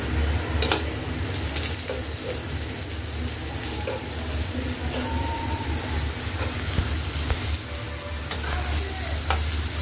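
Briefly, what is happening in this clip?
Jackfruit-seed slices sizzling steadily as they shallow-fry in oil in a frying pan, with a few sharp clicks and scrapes of the spatula against the pan as the pieces are turned and lifted out. A low steady hum runs underneath.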